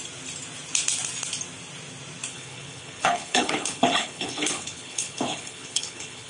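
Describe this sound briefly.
Whole spices (panch phoron, cumin, dried red chillies, clove, cardamom) crackling and sizzling in hot mustard oil: tempering (tadka). Sharp little pops all through.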